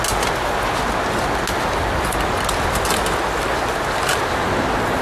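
Scattered light clicks and taps as a saxophone and other gear are handled and unpacked from a case and bag, over a steady low rushing noise.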